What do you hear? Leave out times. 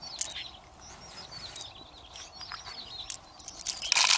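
Small birds chirping over and over, quick high calls that drop in pitch.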